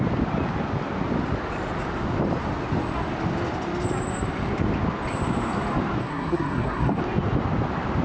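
Steady city road traffic: cars, vans and buses running at a busy intersection, with a brief faint high-pitched squeal about halfway through.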